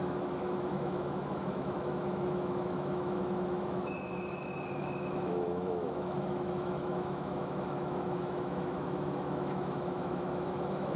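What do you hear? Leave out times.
Moored car ferry's diesel engines running with a steady low drone.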